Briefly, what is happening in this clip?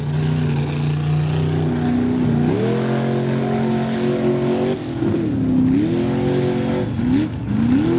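Mud-racing truck engine revving hard through a mud pit, its pitch rising and falling in repeated surges.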